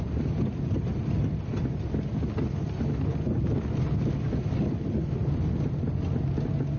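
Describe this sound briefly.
A car driving on a wet dirt road, heard from inside the cabin: steady engine and road noise, with rain on the windshield.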